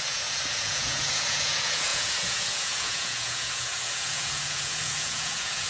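Venison heart slices sizzling in oil in a cast iron skillet over a wood fire: a steady hiss.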